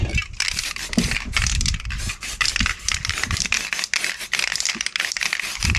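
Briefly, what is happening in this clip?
Spray-paint art being made: aerosol spray cans hissing in bursts, mixed with scraping and rubbing on the painted board and many small handling clicks and knocks.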